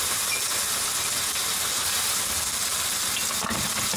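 Steady sizzling hiss of water boiling under a stainless steamer basket in which tsubu whelks are steaming in their shells. Near the end a few sharp clicks as chopsticks turn the whelks against the metal basket.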